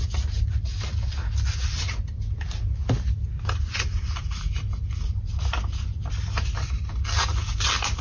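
Paper rustling and crinkling as hands handle a strip of patterned craft paper, with a louder run of crinkles about seven and a half seconds in. A low steady hum sits underneath.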